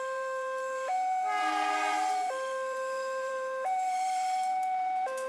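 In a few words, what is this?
crossing alarm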